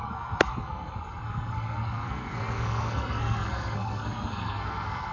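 A baseball pitch smacks into a leather catcher's mitt once, a single sharp pop about half a second in, over a steady low rumble of background noise.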